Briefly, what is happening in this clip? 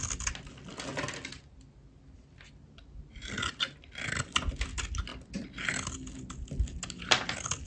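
A blade cutting through dry bars of soap: crisp, crackling scraping strokes in runs, with occasional dull knocks and a few short pauses.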